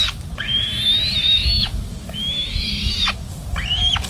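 Young black-shouldered kite calling: a string of high, drawn-out whistled screeches, each about a second long with short gaps between, rising sharply at the start and then held high.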